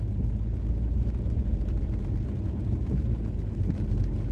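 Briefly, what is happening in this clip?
Rain with the noise of a car.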